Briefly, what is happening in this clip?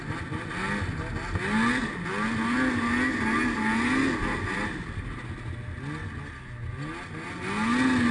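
Snowmobile engine revving up and falling back again and again as the sled is ridden, its pitch rising and dropping with the throttle.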